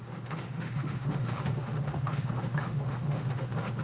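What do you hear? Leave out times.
Whirlpool direct-drive top-load washing machine running in its rinse cycle.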